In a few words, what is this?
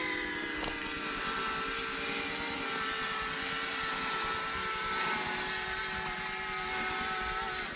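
motor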